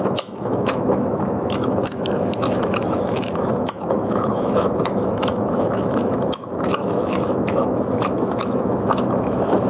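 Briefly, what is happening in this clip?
A person chewing and biting food close to the microphone, with many small clicks of the mouth and food throughout.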